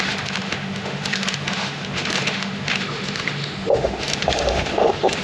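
Small water splashes and plinks, many short ticks scattered through, as fish break the surface of a calm harbor, over a faint steady low hum. A few short louder sounds come between about three and a half and five seconds in.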